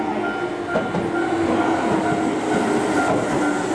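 Keihan 6000-series electric commuter train running at a station: steady rolling noise of wheels on rail with a level motor hum.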